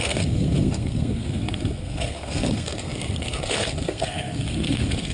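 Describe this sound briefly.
Mountain bike rattling over a rough dirt singletrack, heard through a handlebar-mounted camera: a steady low rumble from the tyres and frame, with many sharp knocks and clicks as it jolts over bumps.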